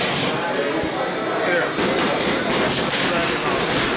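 Boxing gloves smacking leather focus mitts in quick punches, a couple near the start and a faster flurry in the second half, with a man's voice alongside.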